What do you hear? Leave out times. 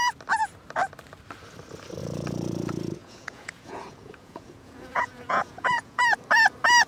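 Cane Corso puppies about a month old whimpering and yelping: three bouts of quick, high-pitched whines, the last one the loudest.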